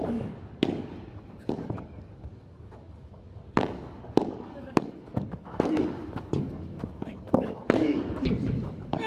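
A padel ball being struck back and forth with padel rackets in a rally, with sharp hits and bounces spaced about half a second to two seconds apart, coming faster in the second half.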